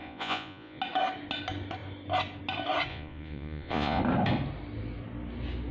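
Metal spoon clinking and scraping against a plate and a glass baking dish as cooked minced meat is scooped out and spread: a run of short ringing clinks, then a longer, louder scrape about three and a half seconds in.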